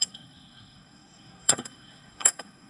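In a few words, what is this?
engine parts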